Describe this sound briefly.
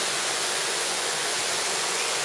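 Waterfall pouring into a pool: a steady, even rush of falling water.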